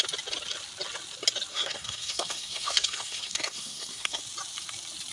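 Spatula scraping and clinking against a wok as fiddlehead fern greens and egg are stir-fried, over a steady sizzle. The scrapes come quickly and irregularly.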